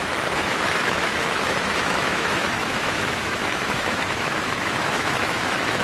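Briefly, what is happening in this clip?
Heavy rain hammering down on a tent's fabric and clear window panel, heard from inside the tent as a steady, even patter.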